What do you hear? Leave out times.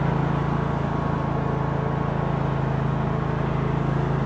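Murray riding lawn tractor's engine running at a steady speed while the tractor is driven, a constant even hum.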